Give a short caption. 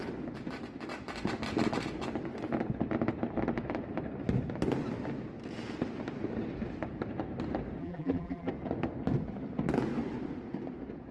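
Many fireworks going off across a city at once.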